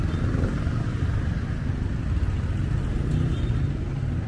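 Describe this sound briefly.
Motorbike and car traffic passing on a city street, with a steady low rumble and people's voices mixed in.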